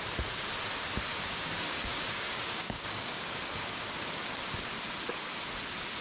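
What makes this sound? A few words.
footsteps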